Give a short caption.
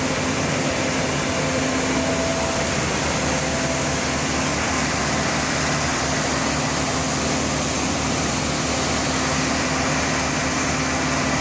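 Maximus tracked screening plant running, its diesel engine giving a loud, steady drone with a constant low hum under dense mechanical noise.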